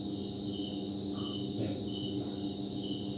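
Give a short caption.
Crickets chirping steadily.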